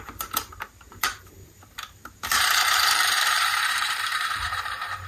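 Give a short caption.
Diecast metal model cars being handled: scattered small clicks and rattles.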